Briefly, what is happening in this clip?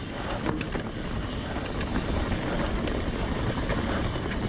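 Trek Fuel EX 7 full-suspension mountain bike riding over a dirt forest trail: a steady rumble of knobby tyres on the ground with frequent clicks and rattles from the bike.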